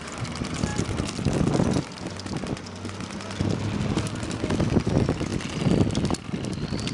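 A motor vehicle's engine running steadily, with louder surges and scattered sharp clicks over it.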